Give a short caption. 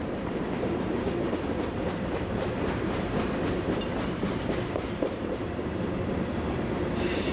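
Freight train of covered hoppers and tank cars rolling past on a curve: a steady rumble of wheels on rail.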